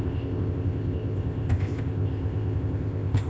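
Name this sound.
hum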